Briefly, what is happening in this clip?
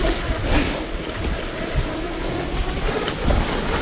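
Wind rushing over the microphone during a fast downhill cross-country ski run.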